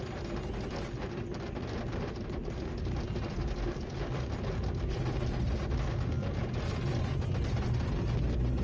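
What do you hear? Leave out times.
Steady car engine and road rumble heard inside the cabin, with heavy rain falling on the roof and windshield.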